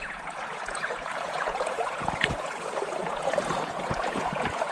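Shallow river running over a gravel bed: a steady babble of water.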